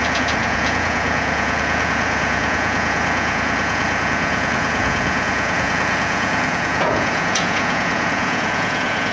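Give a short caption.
The tub grinder's 550-horsepower Caterpillar diesel engine running steadily, with a thin steady whine over it.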